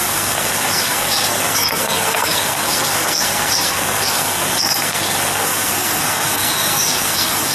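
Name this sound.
room tone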